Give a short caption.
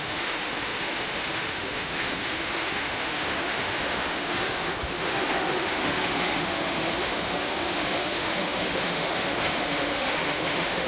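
Multicrop thresher running steadily while shelling maize cobs: a loud, continuous mechanical din from the machine and its grain.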